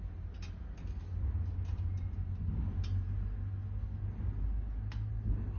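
Screwdriver and pliers tightening a small bolt and nut on a gold-plated iron arch frame: scattered sharp metallic clicks and light creaks as the tools work the fastener, with a louder knock near the end.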